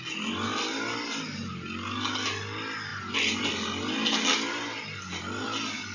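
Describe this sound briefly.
Backpack brush cutter's small petrol engine running and revving up and down again and again as the cutting head is swung through tall grass and weeds, with scattered sharp ticks.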